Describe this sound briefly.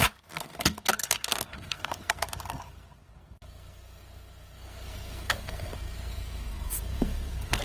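Hard plastic balloon hand pumps cracking and snapping under a car tyre.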